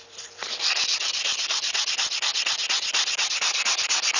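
150-grit sandpaper rubbed by hand along stainless steel car trim in rapid, even strokes, a dry scratchy sanding sound. It starts about half a second in after a brief pause. This is the stage where the file marks left from a dent repair are sanded out of the stainless.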